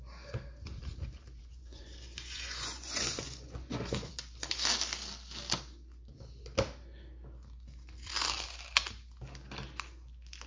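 Green painter's tape being peeled off hard plastic card holders in several separate pulls, with crinkling as the loose strips are handled.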